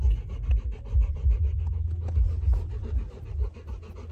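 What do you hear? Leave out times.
A dog panting in quick, even breaths, over a low rumble underneath.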